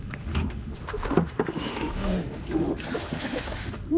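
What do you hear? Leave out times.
Water splashing and slapping beside a boat hull, with scattered knocks and scrapes from rod, line and hands as a hooked fish is brought alongside and grabbed.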